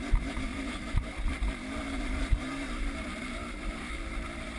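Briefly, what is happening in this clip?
Husqvarna two-stroke enduro dirt bike engine revving up and down under changing throttle while riding, with wind buffeting the microphone.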